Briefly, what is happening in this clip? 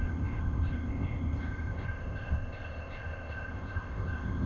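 BNSF diesel freight train approaching: a low locomotive rumble growing steadily louder, with a steady set of high tones held through most of it.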